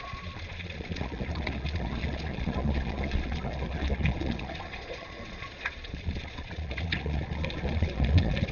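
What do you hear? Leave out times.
Scuba regulator exhaust bubbles from a diver's exhaled breath, heard underwater through a GoPro's waterproof housing.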